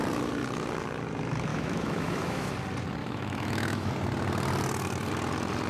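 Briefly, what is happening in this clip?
A steady stream of big cruiser and touring motorcycles riding past at low speed, their engines rumbling one after another.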